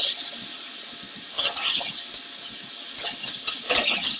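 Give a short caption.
Metal spoon clinking and scraping against a metal wok and a china plate while cooked beef rendang is scooped out, in three short bursts.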